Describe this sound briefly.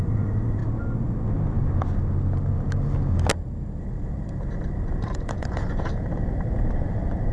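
Cummins ISC straight-six diesel of a 2002 Blue Bird CS transit bus running, heard from inside the passenger cabin.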